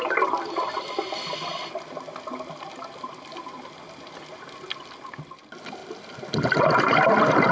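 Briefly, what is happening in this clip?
Scuba diver's regulator exhaust bubbles heard underwater.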